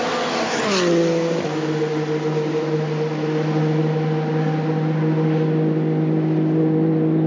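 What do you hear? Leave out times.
Isotta Fraschini Tipo 6 LMH-C prototype's 3.0-litre hybrid V6 racing engine passing at speed.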